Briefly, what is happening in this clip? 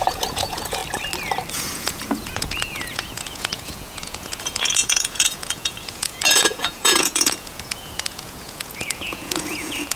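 Liquid poured from a leather bottle into a small cast-iron pot hanging over a wood fire.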